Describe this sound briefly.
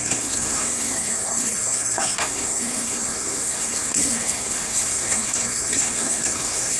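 Almond briouats frying in a pan of hot oil: a steady, fairly quiet sizzle with scattered small crackles and pops.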